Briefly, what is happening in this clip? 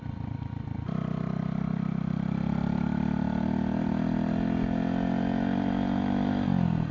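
125cc motorcycle engine running while under way.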